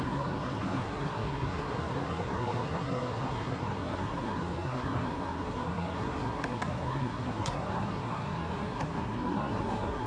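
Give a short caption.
2021 BMW X3 M40i's 3.0-litre twin-scroll turbocharged straight-six and stock exhaust heard from inside the cabin while driving, over steady tyre and road noise.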